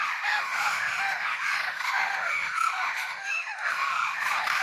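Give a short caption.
A large flock of demoiselle cranes calling all at once: a dense chorus of many overlapping calls with no break.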